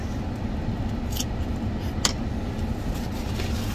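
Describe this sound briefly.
Steady low hum of a car idling, heard from inside the cabin, with scattered small clicks and rustles of eating and handling a paper napkin.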